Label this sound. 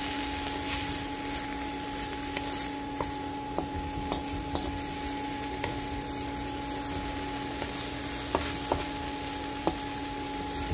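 stir-fry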